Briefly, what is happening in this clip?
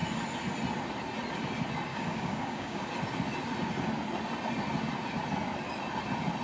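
Coaches of an Indian Railways superfast express passing at speed close by.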